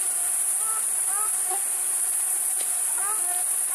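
Steady, high-pitched chorus of crickets, with brief chirping calls rising over it now and then.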